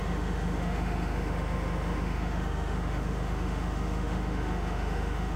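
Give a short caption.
John Deere 3033R compact tractor's three-cylinder diesel engine running steadily as the tractor drives along, heard from the operator's seat.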